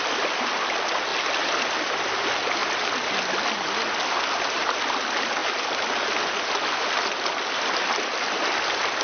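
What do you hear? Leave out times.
Shallow rocky river rushing over stones and small rapids, a steady, even flowing noise.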